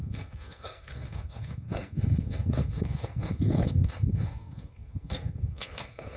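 Wind buffeting the microphone in gusts of low rumble, with sharp crackles and pops from the small wood fire burning in an Ohuhu wood-gas stove. The loudest pops come about five and five and a half seconds in.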